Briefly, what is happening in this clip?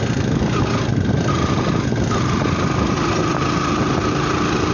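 Motorcycle engine running while the bike is ridden along a dirt track, its pitch rising and falling with speed, over a steady rush of wind and road noise.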